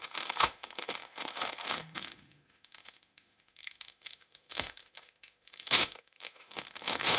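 A handmade parchment-paper bag being handled and opened: crinkling and rustling in uneven spurts, with a pause of about a second near the middle and loud crackles near the end.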